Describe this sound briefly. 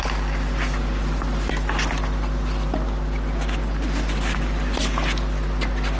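Tennis rally on a clay court.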